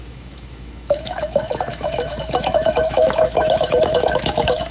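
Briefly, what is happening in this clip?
Water poured from a plastic bottle into a glass bowl that already holds water, glugging and splashing.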